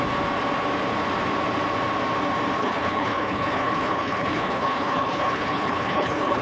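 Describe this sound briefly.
Eighty-year-old Axelson gear-head engine lathe running steadily, a constant machine hum with a high whine from its geared headstock.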